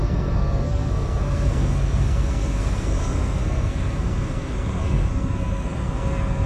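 Electric locomotive running at a station platform: a steady two-pitch whine over a continuous low rumble.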